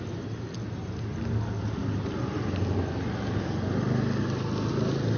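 Low, steady engine hum of a road vehicle, growing a little louder from about one and a half seconds in.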